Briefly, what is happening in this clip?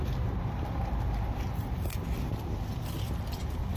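Broad bean sprout stems snapping as they are pinched off by hand.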